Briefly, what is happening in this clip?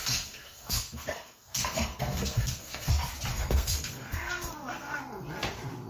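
Pit bull vocalizing in rough play.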